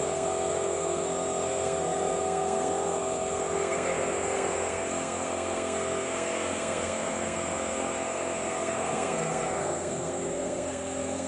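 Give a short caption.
A motor running steadily with a droning hum, its tone shifting a few times, with a constant high whine over it.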